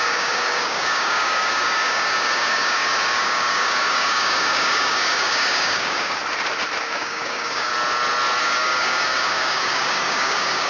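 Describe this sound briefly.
Heavy wind rush on the microphone over a Yamaha RXS100's two-stroke single-cylinder engine, whose pitch climbs again and again as the motorcycle accelerates through the gears.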